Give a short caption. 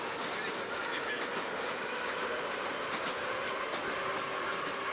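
Kyiv Metro train running at speed, heard from inside the car: steady rolling and running noise.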